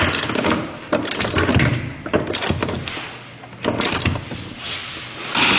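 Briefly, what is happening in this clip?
Ratcheting torque wrench clicking in rapid runs, stopping and starting several times, as the three upper bolts of the front strut are run in and tightened to 75 Nm.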